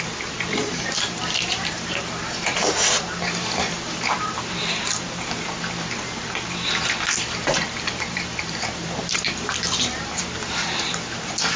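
A person chewing soft, cheese-covered fries close to the microphone: scattered short wet mouth clicks and lip smacks, over a faint steady low hum.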